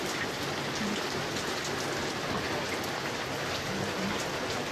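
Steady rain falling, a constant hiss with scattered drops tapping.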